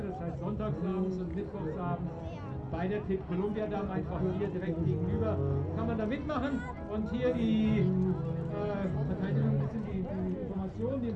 berlin, tempelhofer feld: start-/landebahn - the city, the country & me: runway
strange yoga dance instructor during the opening of formerly tempelhof airport for public
the city, the country & me: may 8, 2010
Germany, 8 May, ~16:00